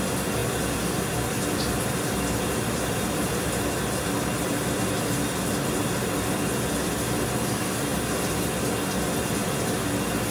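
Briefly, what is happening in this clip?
Shower running steadily, an even hiss of falling water with no change.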